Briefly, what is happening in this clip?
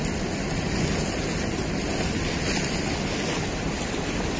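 Steady rushing of a fast river current released below a dam's gates: an even noise with no single events.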